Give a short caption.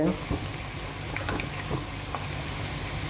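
Chopped onions, green chillies and curry leaves sizzling in hot oil in a nonstick pan, with a spatula stirring and scraping through them and a few sharp clicks against the pan. The onions are at the sautéing stage.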